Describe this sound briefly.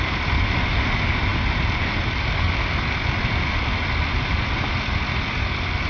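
Yamaha WR250X's single-cylinder four-stroke engine running while the motorcycle is ridden, with a steady rushing noise over it.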